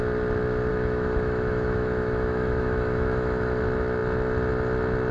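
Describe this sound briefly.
Single-cylinder four-stroke engine of a 122cc Honda C70 Cub running steadily at high revs under way.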